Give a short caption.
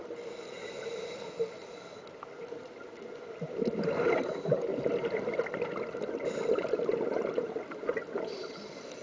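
Scuba breathing through a regulator heard underwater.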